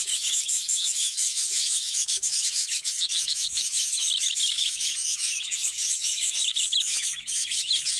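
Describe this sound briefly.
Budgerigars chirping and chattering.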